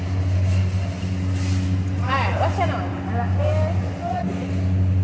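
Supermarket aisle ambience: a steady low hum with a few overtones, with brief voices about halfway through.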